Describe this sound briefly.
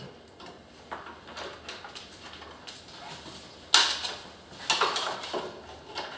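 Clacks and knocks from the frame, seat and armrest parts of a B400 power wheelchair as they are handled and adjusted by hand: a string of separate hits.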